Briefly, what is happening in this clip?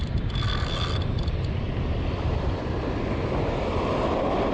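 Wind buffeting the microphone over the wash of ocean surf.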